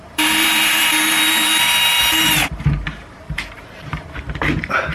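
A small electric power-tool motor whines steadily for just over two seconds, then stops abruptly. A few light knocks of handling follow.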